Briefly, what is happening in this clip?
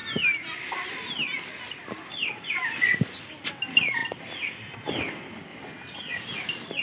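Birds chirping over and over in short calls that fall in pitch, with scattered soft knocks and munching from buffalo calves feeding on chopped fodder at a trough.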